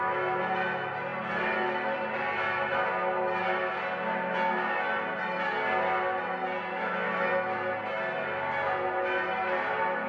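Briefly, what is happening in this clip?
Full peal of eight swinging church bells of the Archabbey of St. Ottilien, tuned F♯, A, C♯, E, F♯, G♯, A, B (bell 3 on B left silent), ringing together. Their strokes overlap without a break into a dense, steady wash of ringing.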